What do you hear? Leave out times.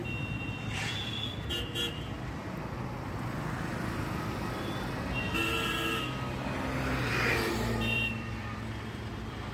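Road traffic passing steadily, with several short vehicle horn toots at intervals.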